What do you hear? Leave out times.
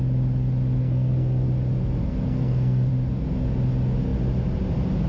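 Single-engine light aircraft's piston engine and propeller running at high power during takeoff and climb-out, heard as a loud, steady drone from inside the cabin.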